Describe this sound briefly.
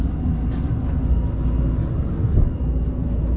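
Steady low rumble of a boat's machinery, heard from inside the cabin, with scattered knocks and clatter of things being handled.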